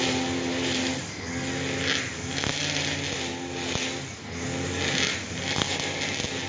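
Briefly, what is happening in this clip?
Husqvarna 542RBS brush cutter's two-stroke engine running under load while its 2.2 mm round nylon line cuts short grass, with a steady high-pitched whine over the engine note.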